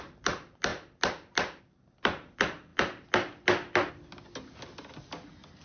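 Upholstery tack hammer driving tacks into a wooden chair seat rail to anchor the spring-tying twine: quick, sharp strikes about three a second, with a brief pause about one and a half seconds in. The strikes stop about four seconds in, followed by quieter small knocks and rubbing.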